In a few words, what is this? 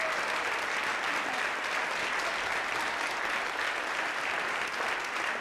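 audience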